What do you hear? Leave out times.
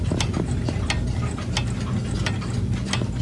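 Howard Miller Lewis wall clock ticking steadily, its pendulum movement beating evenly over a low steady hum.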